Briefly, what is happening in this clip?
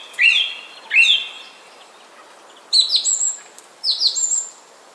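A songbird singing: short phrases of clear, high, downward-sliding notes, with the same phrase often repeated several times in a row and brief pauses between phrases.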